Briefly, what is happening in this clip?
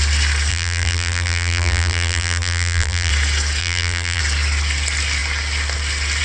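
Chopped bacon sizzling in butter in a small titanium frying pan, a steady frying hiss with a steady low rumble underneath.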